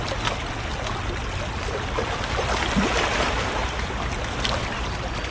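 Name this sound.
water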